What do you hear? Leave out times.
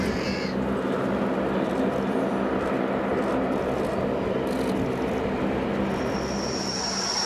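Lockheed C-130H Hercules' four Allison T56 turboprop engines running as it taxis.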